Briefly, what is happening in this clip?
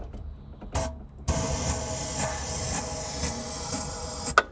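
Aerosol can of cold start spray hissing into the engine's air intake: a short spurt.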